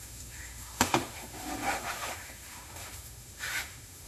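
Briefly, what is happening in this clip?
Metal tongs clicking against a plastic container and a mixing bowl as egg-coated okra pieces are lifted out and dropped into flour: scattered single clicks.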